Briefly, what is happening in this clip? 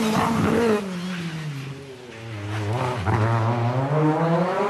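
Peugeot 306 Maxi Kit Car's naturally aspirated four-cylinder rally engine revving hard at high revs. Its pitch drops sharply and climbs again several times as the car goes through its gears and corners.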